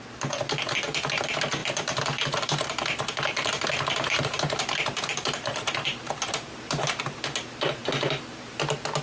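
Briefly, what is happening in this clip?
Rapid typing on a PFU Happy Hacking Keyboard Professional 2, whose Topre electrostatic capacitive switches give a dense patter of keystrokes.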